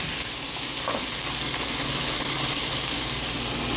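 Fresh corn kernels and onion sizzling in hot oil in a frying pan, frying to soften. A spoon scrapes the pan briefly twice, about a second apart near the start, as they are stirred.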